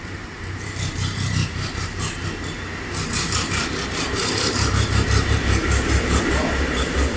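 Rubbing and handling noise on a handheld phone's microphone, over a low rumble that gets louder and pulses about four and a half seconds in.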